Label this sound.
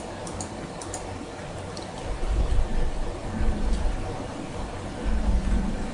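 computer mouse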